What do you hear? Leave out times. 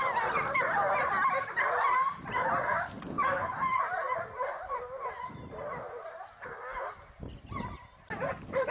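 Beagle giving tongue as it hunts through cover.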